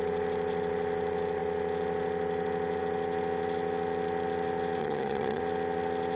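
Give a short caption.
Powered parachute's engine and propeller running steadily in cruising flight: a constant drone that holds one pitch throughout.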